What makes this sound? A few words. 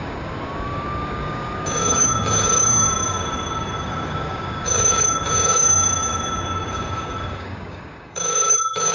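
telephone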